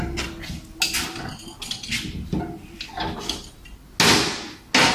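Hand tools clinking and tapping on a bare engine block while the crankshaft main bearing caps are fitted and tightened, in irregular small metallic clicks. Two loud ringing metal clangs come about four and five seconds in.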